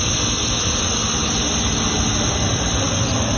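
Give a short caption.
An outdoor air-conditioning condenser unit running: a steady low hum under an even hiss.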